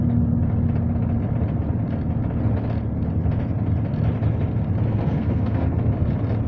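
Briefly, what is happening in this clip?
Alexander Dennis Enviro 200 single-deck bus heard from inside the passenger saloon while on the move: a steady engine and drivetrain drone over road noise.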